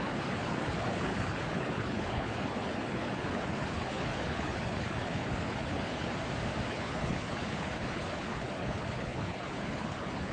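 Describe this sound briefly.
Heavy ocean surf breaking, a steady deep rush of waves with no pauses, mixed with wind.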